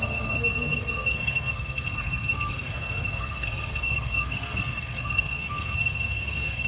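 Steady, high-pitched insect drone holding two unchanging pitches, with a low rumble underneath.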